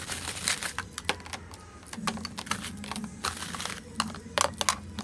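Small clear plastic lash cases clicking and knocking as they are handled and set down one after another into a plastic storage organizer.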